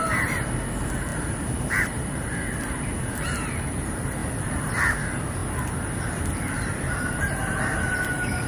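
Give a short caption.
Birds calling around an urban lake, harsh caw-like calls and a few short falling whistles over a steady background hum.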